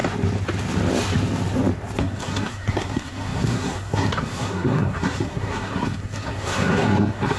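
A sponge full of thick soap foam being squeezed and kneaded by hand: wet squelching with the crackle of suds, in irregular squishes. One sharp squelch a little over one and a half seconds in; the squishing grows louder near the end.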